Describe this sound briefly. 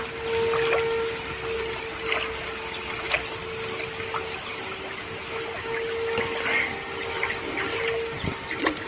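River water flowing under a steady, high-pitched insect chorus that pulses in a quick, even rhythm, with a faint low hum running alongside.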